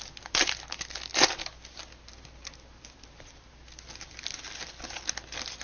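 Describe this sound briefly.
Foil wrappers of Panini Select basketball card packs crinkling and being torn open by hand, in irregular bursts with a few sharp loud rips.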